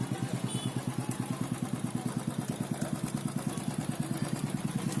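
Royal Enfield single-cylinder motorcycle engine idling steadily, a regular beat of about eight firing pulses a second.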